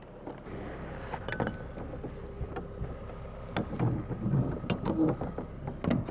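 Aluminium dry kiln doors being swung shut and latched: a series of metal clicks and knocks from the panels, handle and latch, the loudest near the end.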